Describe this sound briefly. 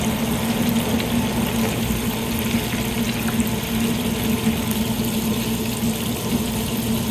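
Hot oil in a deep fryer bubbling and sizzling steadily as cornmeal-breaded gar pieces fry, with a steady low hum underneath.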